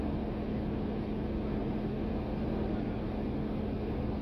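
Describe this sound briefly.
Steady drone of a NABI 416 transit bus's diesel engine and drivetrain, heard inside the passenger cabin, with a constant low hum throughout.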